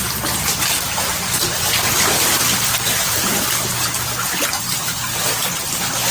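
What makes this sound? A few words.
sea waves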